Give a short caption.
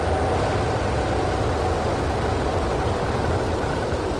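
Falcon 9 rocket's nine first-stage Merlin engines firing just after liftoff, a steady, dense noise with most of its weight in the low end.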